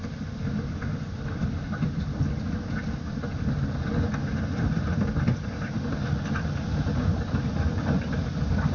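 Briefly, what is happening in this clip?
Fiat-Hitachi W190 wheel loader's diesel engine working under load while its bucket pushes stones and debris along a gravel road, with rocks grinding and crunching under the bucket and chained tyres.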